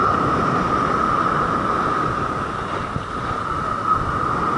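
Small waves breaking and washing over a rocky shore: a steady rush of surf, with a steady high-pitched tone running underneath it.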